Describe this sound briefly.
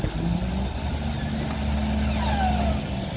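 A McNeilus rear loader's packer cycling on a Mack LE garbage truck. The diesel engine is held at raised speed to drive the hydraulics.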